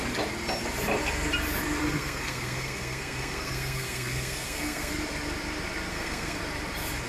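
A vehicle engine running steadily at low revs, a constant low rumble with a steady low hum through the middle.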